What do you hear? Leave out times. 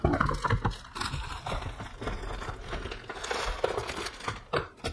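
Packaging crinkling and rustling as makeup items are dug out of a cardboard shipping box by hand, with a few small knocks of items being handled.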